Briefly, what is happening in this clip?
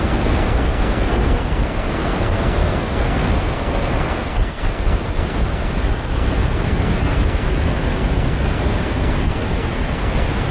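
Ocean surf washing in, with wind buffeting the microphone: a steady rushing noise with a heavy low rumble.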